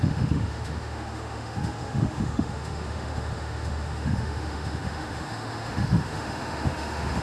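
Truck engine idling, a steady low hum, with short low rumbles coming and going every second or two.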